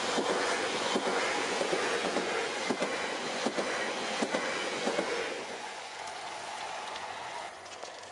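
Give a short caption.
Passenger train passing over a level crossing.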